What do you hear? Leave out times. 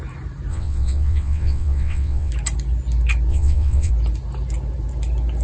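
A cat eating wet cat food from a plate: irregular small wet clicks and smacks of chewing and lapping, over a steady low rumble.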